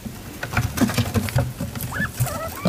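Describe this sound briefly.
Degus moving about in their cage: light irregular scrabbling and clicking.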